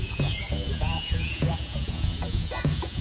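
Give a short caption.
Airbrush spraying clear coat onto a painted swimbait lure: a steady hiss of air and paint mist.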